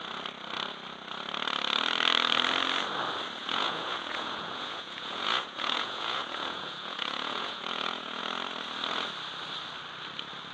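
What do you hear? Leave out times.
Yamaha motocross bike's engine revving and falling back as it is ridden hard round a dirt track, heard from a helmet-mounted camera with wind rushing on the microphone.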